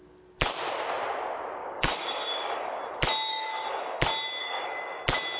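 Rock Island Armory AL3.1 .357 Magnum snubnose revolver firing .38 Special in double action: five shots about a second apart. After all but the first shot comes the ringing clang of a steel plate target being hit.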